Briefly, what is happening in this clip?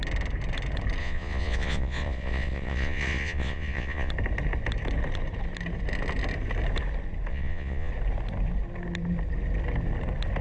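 Steady loud rush of wind and water aboard a Hobie Cat 16 catamaran sailing fast: a constant noise rumbling in the low end, with many short knocks and ticks scattered through it.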